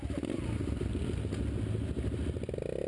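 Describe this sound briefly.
Yamaha TT-R125 dirt bike's small single-cylinder four-stroke engine revving up and down again and again, heard close up from the rider's helmet, as it rides a muddy trail.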